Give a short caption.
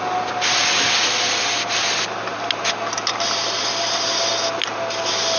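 Garden hose spray nozzle hissing as water sprays onto radishes and leaves in a galvanized metal tub, in repeated bursts that start and stop abruptly, with splashes and small knocks in the tub.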